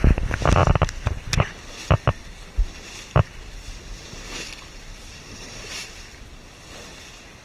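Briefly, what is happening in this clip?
Sailboat under way: a soft, steady rush of water along the hull and wind.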